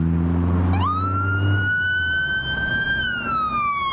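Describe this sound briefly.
Fire truck responding with a mechanical siren: a few quick wind-ups.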